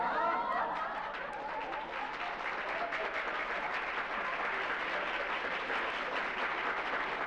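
Live audience laughing and applauding at a joke's punchline; the reaction breaks out suddenly and settles into dense, steady clapping.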